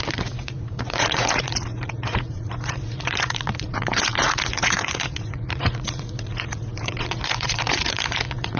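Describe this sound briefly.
Cellophane wrappers of trading-card cello packs being cut open and handled: irregular bursts of plastic crinkling and tearing, some in quick clusters. A faint steady low hum runs underneath.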